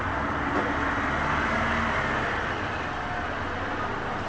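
Steady road traffic noise: the hum and rumble of passing vehicles, with no distinct knocks or strikes.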